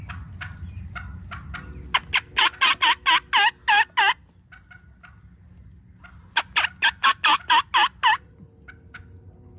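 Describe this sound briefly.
Hen turkey yelping: four loud runs of about eight to ten rapid yelps each, with softer scattered calls in between.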